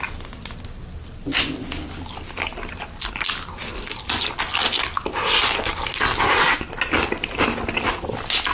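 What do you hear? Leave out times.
Whole napa cabbage kimchi being torn apart into long strips by gloved hands, heard close as a dense run of short wet, crisp crackles and rips. The kimchi is fresh and very crunchy.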